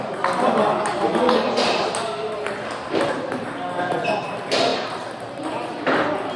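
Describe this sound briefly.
Table tennis ball clicking off the paddles and the table in irregular rallies, with voices talking in the background.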